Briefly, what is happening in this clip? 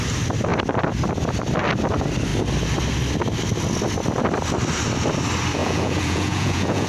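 A coach and large diesel cargo trucks driving slowly past at close range, engines running low and steady, with wind noise on the microphone.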